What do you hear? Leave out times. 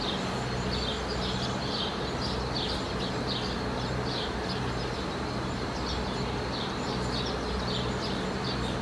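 UK level crossing warning alarm sounding steadily, with birds chirping high above it.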